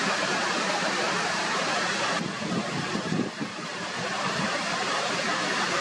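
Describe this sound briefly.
Water sheeting down a wide, sloping rock face in an open cascade, a steady rushing splash.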